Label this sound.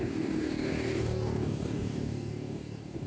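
motor vehicle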